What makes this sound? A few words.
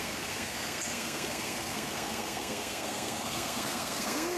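stream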